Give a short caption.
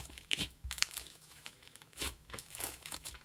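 Sticky clear slime mixed with glitter, makeup and small foam beads being kneaded and squeezed by hand: a dense run of wet crackles and small pops as it is folded and pressed.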